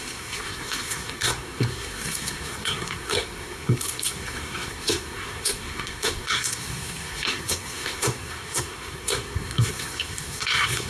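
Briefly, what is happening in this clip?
Sticky clear slime full of foam beads and glitter being stretched and kneaded by hand in a glass dish: irregular wet clicks and pops.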